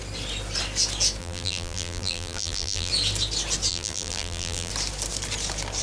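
Small caged birds chirping in quick, irregular high twitters, over a low steady hum.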